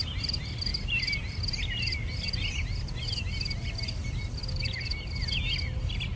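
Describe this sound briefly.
Forest ambience.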